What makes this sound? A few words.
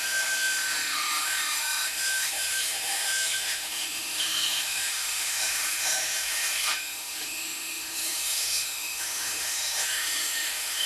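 rotary tool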